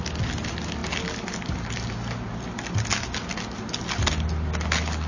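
Small clear plastic packet being crinkled and pulled open by hand: a run of sharp crackles and rustles over a steady low hum.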